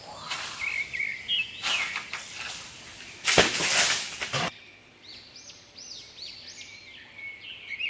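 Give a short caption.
Coconuts dropping from a tall coconut palm during harvest, with sharp rustling thumps as they land.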